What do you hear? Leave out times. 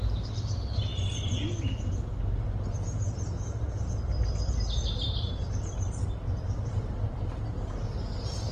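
Birds chirping over a steady low hum of background noise.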